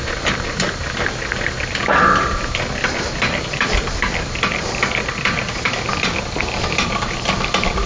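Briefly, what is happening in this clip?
Boat trailer's jockey wheel being wound by its crank handle: a run of faint, irregular metallic ticks from the winding mechanism.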